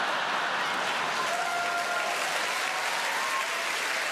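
Large theatre audience applauding steadily in response to a comedian's punchline.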